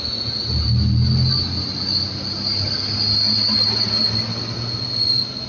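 Diesel truck engines passing on the bend, a low rumble that swells to its loudest about a second in, then runs on more quietly as a red dump truck goes by. A steady high insect buzz sounds over it.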